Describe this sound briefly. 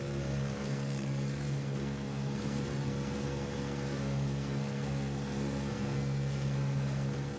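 A boat's motor running steadily at constant speed, a loud unbroken drone with no change in pitch.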